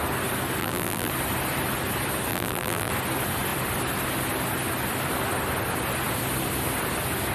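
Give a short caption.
Cessna 172 in flight: its four-cylinder piston engine and propeller running at a steady pitch under a constant broad rush of wind noise.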